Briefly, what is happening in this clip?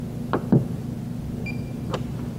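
Handheld paint thickness gauge giving short high beeps as readings register, three in all, with faint clicks and taps as its probe is set against the car's painted body panels.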